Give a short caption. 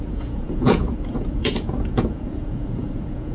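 Small plastic LEGO pieces clicking as flower, leaf and bee parts are snapped onto clips and studs on a roof. There are about a dozen separate, sharp clicks, spaced unevenly, over a faint steady hum.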